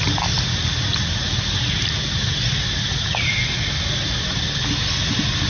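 Outdoor ambience: a steady low rumble under a steady high hum, with a few faint clicks and one short falling squeak about three seconds in.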